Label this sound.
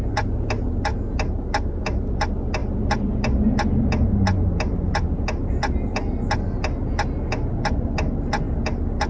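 turn signal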